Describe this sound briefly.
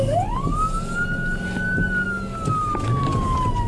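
Police car siren on wail, heard from inside the pursuing patrol car.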